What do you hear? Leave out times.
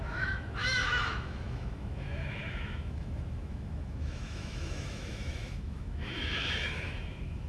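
A woman's audible breathing.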